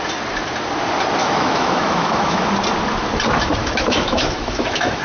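Pickup truck driving over the railroad crossing. It grows louder as it approaches, then its tyres clatter over the rails in a quick run of knocks.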